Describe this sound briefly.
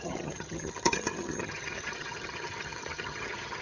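A steel ladle stirring a simmering lentil and ridge-gourd curry in a steel pot.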